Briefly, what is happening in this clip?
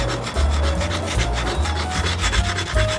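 Crumpled aluminum foil scrubbed back and forth over a wet chrome muffler, rubbing surface rust off the chrome in a steady rhythmic rasp.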